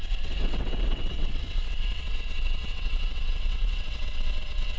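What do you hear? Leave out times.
1989 Blue Bird school bus engine starting.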